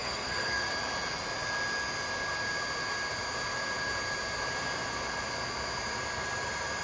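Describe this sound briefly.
Steady drone of running machinery with a constant high whine over it, holding even throughout.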